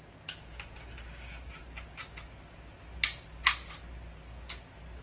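Metal clicks of a Smith & Wesson SD40 VE pistol's slide being worked onto its frame during reassembly: several light clicks, then two sharp clacks about half a second apart a little after three seconds in, and one more near the end.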